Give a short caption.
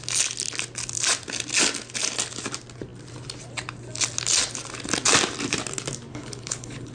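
Foil trading-card pack wrappers being torn open and crinkled by hand, in repeated irregular bursts. A faint steady low hum runs underneath.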